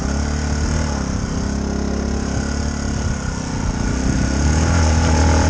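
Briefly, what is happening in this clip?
Yamaha WR125 dirt bike's single-cylinder four-stroke engine running and revving as it is ridden.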